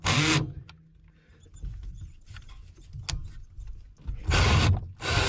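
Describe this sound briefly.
Cordless drill running in repeated bursts at a steady pitch as the new RV water pump is fastened to a wooden mounting board. Several short bursts come first.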